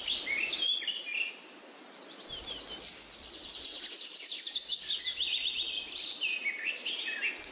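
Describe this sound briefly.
Small birds chirping and twittering in quick, overlapping calls, with a hiss that swells and fades several times.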